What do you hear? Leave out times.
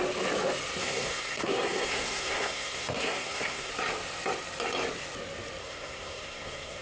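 A metal ladle stirring and scraping through meat pieces in a steel pot, with frequent clinks and knocks against the metal.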